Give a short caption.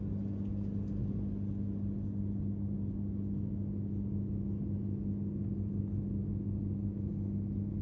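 Running noise of a JR East E3 series Yamagata Shinkansen train heard from inside the passenger car: a steady low hum and drone from wheels and motors.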